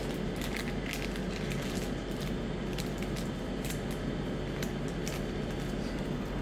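Foil wrapper of a Magic: The Gathering booster pack crinkling and crackling as it is torn open and the stack of cards is slid out, in scattered sharp crinkles over a steady background hum.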